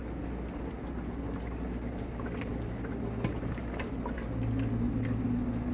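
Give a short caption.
Thick pork stew being ladled with a wooden spoon from a stainless steel pot into a serving pan.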